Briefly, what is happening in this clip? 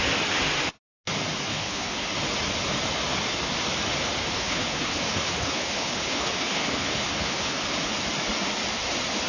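Tall waterfall.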